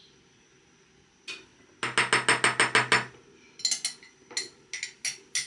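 Metal spoon knocking and clinking against glass jars and a bowl while horseradish paste is scraped out and spooned into jars. About two seconds in comes a quick run of about ten knocks, then irregular ringing clinks.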